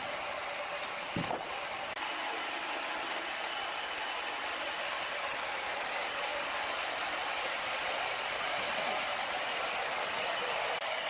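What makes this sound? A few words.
band sawmill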